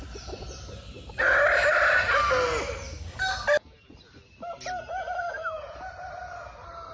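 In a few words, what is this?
rooster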